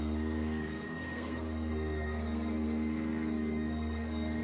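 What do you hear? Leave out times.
Eureka Sanitaire upright vacuum cleaner running steadily as it is pushed over carpet: a steady motor hum with a thin high whine above it.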